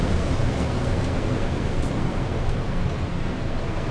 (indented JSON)
{
  "title": "Unnamed Road, Malton, UK - inside church porch ... outside storm erik ...",
  "date": "2019-02-09 07:50:00",
  "description": "inside church porch ... outside ... on the outskirts of storm erik ... open lavaliers on T bar on tripod ...",
  "latitude": "54.12",
  "longitude": "-0.54",
  "altitude": "84",
  "timezone": "Europe/London"
}